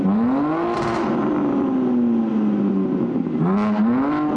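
BMW G80 M3's twin-turbo inline-six revving through a Valvetronic Designs equal-length midpipe: the pitch climbs for about a second, falls away slowly, then climbs again in a second rev near the end.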